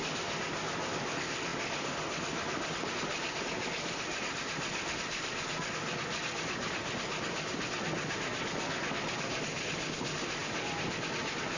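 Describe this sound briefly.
A small locomotive-hauled train running steadily, heard from aboard its open passenger carriage: a constant rumble and rattle of wheels on the rails.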